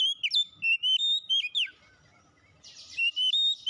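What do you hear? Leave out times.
Oriental magpie-robin (kacer) singing loudly, in bursts of fast, varied whistled notes that slide up and down in pitch.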